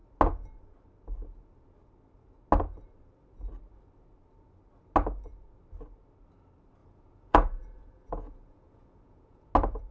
Sound effects > Objects / House appliances
CERMHndl-Blue Snowball Microphone, CU Bowl, Ceramic, Pick Up, Put Down Nicholas Judy TDC
A ceramic bowl picking up and putting down.